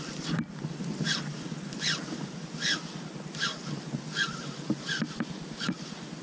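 Handling of a spinning rod and reel. There is one sharp click about half a second in, then soft swishes repeating a little faster than once a second, and a few more sharp clicks near the end.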